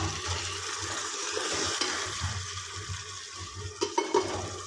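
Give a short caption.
Sliced onions, ginger and garlic sizzling steadily in hot oil in an open pressure cooker as they brown, with a steel spoon now and then stirring and knocking against the pot.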